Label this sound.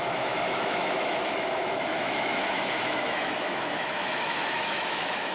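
freight train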